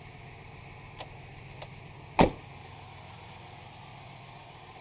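2005 Chevy Silverado's 4.3-litre V6 idling steadily about a minute after a cold start at 15°F. A single sharp thump about halfway through, with a couple of faint clicks just before it.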